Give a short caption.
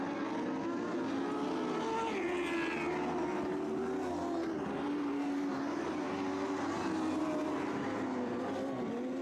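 Engines of several Lightning Sprint mini sprint cars racing together: a continuous overlapping engine note whose pitch swings up and down as the cars lift and accelerate through the turns.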